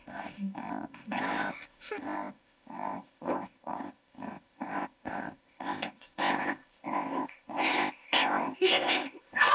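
A young puppy play-growling while its belly is rubbed: a steady run of short growls, about two a second, growing stronger near the end.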